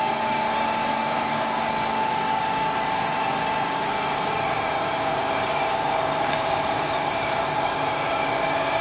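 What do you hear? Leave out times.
Tsugami SX20-C CNC Swiss-turn lathe running, a steady mechanical whine made of several held tones.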